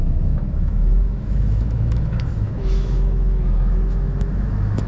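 Heavy truck's diesel engine rumbling low in the cab as the lorry pulls away, the engine note rising and easing a few times, with a few sharp clicks.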